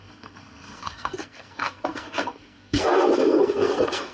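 Carded die-cast toy cars being handled: a few light taps and crinkles of the plastic blister packs, then about three seconds in a louder rustle and scrape as a hand digs into a cardboard box packed with cards and slides the next one out.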